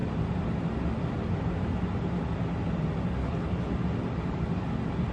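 Steady low droning room noise with no distinct events.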